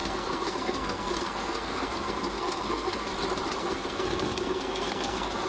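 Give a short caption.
Motor-driven meat grinder running steadily as it grinds raw chicken, a constant hum with a dense mechanical rattle.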